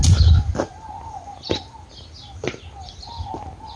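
Footsteps on a tiled floor, a sharp step about once a second, while small birds chirp repeatedly in the background. A low rumble fills the first second.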